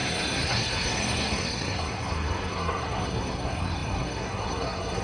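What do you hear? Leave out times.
Shopping-mall ambience: a steady background hum and murmur.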